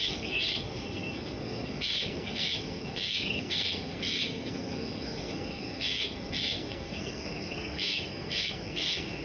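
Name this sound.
shrike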